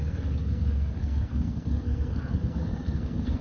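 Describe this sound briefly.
Tractor engine idling with a steady low rumble.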